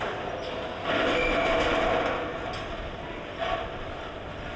Liquigas station, Bengħajsa, Birżebbuġa, Malta - distant sounds of bottling plant
Liquigas bottling plant at work, from a distance. Difficult to record because of strong wind at Malta's south coast
(SD702, AT BP4025)